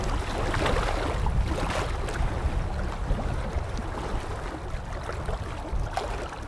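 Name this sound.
waves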